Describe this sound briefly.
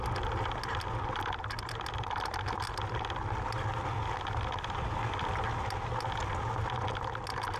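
Mountain bike riding over a loose, rocky dirt trail: knobby tyres crunching on gravel and the bike rattling with many small clicks over a steady low rumble.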